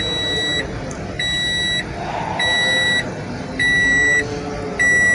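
Car warning beeper sounding a steady series of identical high beeps, each about half a second long with equal gaps, five in a row.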